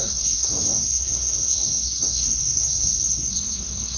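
A steady, high-pitched chorus of summer cicadas droning without a break among the trees.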